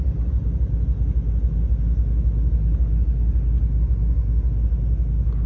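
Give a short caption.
Slow-moving freight train rolling past: a steady low rumble.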